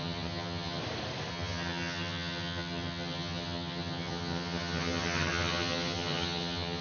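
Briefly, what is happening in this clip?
Steady hiss of rain and wet-road traffic: motor scooters and other vehicles passing on rain-soaked asphalt, tyres swishing and small engines humming.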